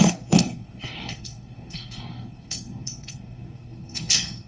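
Silver Barber dimes clinking against each other and against other coins as they are handled and set down: two sharp clinks at the start, a few faint ticks, and one more clink near the end.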